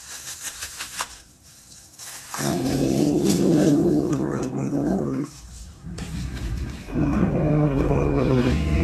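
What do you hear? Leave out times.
Cat growling low and steady while guarding a piece of baked pork chop it is eating.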